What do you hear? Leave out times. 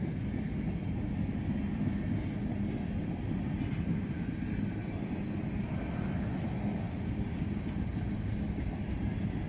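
Freight train of covered hopper cars rolling past: a steady rumble of steel wheels running on the rails.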